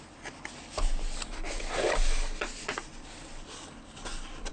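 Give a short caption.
Plastic wrapping crinkling and cardboard packaging rustling and scraping as boxed accessories are handled and lifted out, in irregular bursts with a few sharp clicks.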